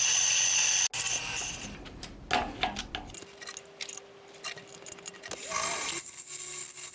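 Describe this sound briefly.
Milling machine spindle running as the tool cuts a hole in a metal plate, bored slightly undersize for a shrink fit. The sound comes in several edited stretches.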